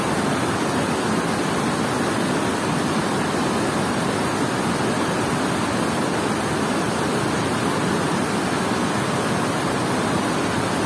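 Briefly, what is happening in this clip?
Steady rush of water pouring over a dam spillway and churning in the fast river below it.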